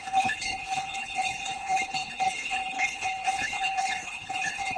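Bell on a pony's harness ringing without a break as the pony walks, swelling and fading with its stride, over scattered knocks of hooves on a stone path.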